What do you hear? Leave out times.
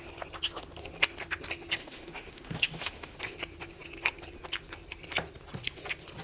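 Close-miked chewing and wet mouth smacking of a person eating mutton curry and rice by hand, full of small wet clicks, with the squish of fingers mixing rice into curry gravy. One louder wet smack comes late on.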